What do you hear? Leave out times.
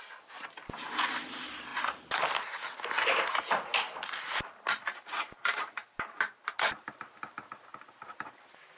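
Paper pages of a booklet being leafed through and rustling, with sharp clicks and taps of handling.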